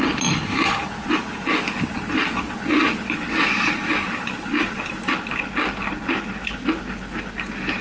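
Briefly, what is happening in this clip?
A person chewing a mouthful of crunchy cereal with freeze-dried marshmallows.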